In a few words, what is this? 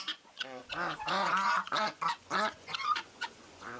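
poultry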